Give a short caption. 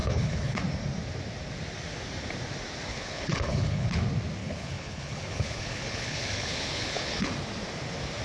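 Aerial fireworks going off.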